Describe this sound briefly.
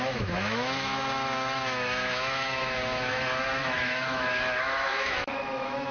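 Two-stroke snowmobile engine revving hard.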